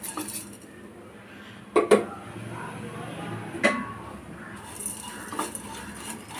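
Kitchen utensils knocking and clinking against a non-stick pan of dry vermicelli, with two sharper knocks about one and a half and three and a half seconds in and a few lighter taps as a spatula starts moving the vermicelli.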